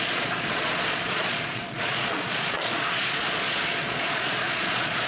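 Soft rustling of a long coat's fabric being handled and turned, with a light click about two and a half seconds in.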